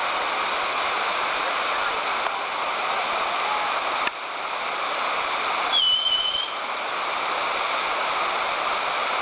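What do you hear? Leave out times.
Steady loud rush of water pouring over a low, wide waterfall.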